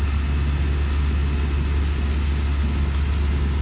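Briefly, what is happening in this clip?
Steady low rumble of engine and airflow noise inside an Airbus A320-200's cabin in flight.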